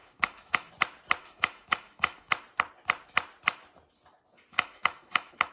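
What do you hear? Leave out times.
Kitchen knife slicing a zucchini finely on a cutting board.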